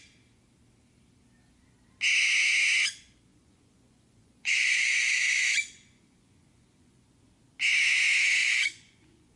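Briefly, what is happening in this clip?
Barn owl screeching.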